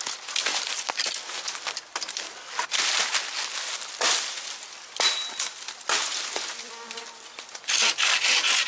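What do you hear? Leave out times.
Wood being cut with a hand saw: a long run of rapid rasping strokes.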